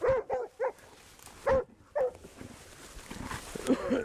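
Hog-hunting dogs barking at a wild boar hog, a quick run of short, sharp barks, with a lull and then more barking near the end.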